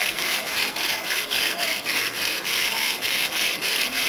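Sandpaper rubbed by hand back and forth along a wooden paddle shaft, an even run of rasping strokes at about four a second, smoothing the timber ready for resin and fibreglass.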